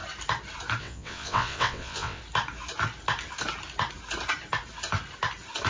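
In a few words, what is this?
bicycle pump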